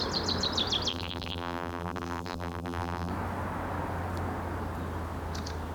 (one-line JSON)
{"title": "The Oredezh river, Siversky, Leningrad oblast, RU - birds singing by the river bank", "date": "2020-05-11 15:20:00", "description": "The Oredezh river, just sunny day\nZoom H1n", "latitude": "59.35", "longitude": "30.07", "altitude": "91", "timezone": "Europe/Moscow"}